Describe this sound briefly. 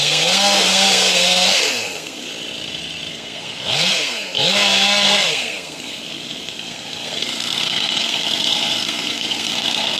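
Petrol chainsaw idling and being revved in about a dozen short bursts, each rising in pitch and dropping back to idle.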